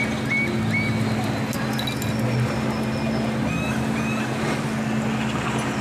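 Steady low hum of a distant boat motor running out on the water. A bird chirps four times in quick succession near the start and twice more around the middle.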